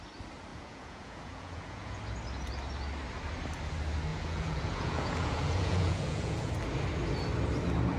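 Low rumble of a motor vehicle passing on a nearby road, growing louder through the second half under a steady outdoor background hiss.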